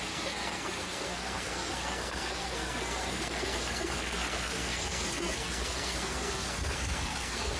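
Garden pond water feature: water trickling and running steadily over rocks. A few low bumps come about seven seconds in.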